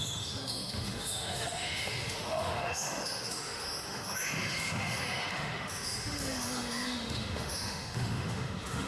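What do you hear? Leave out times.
Basketball game on a hardwood court in a large echoing sports hall.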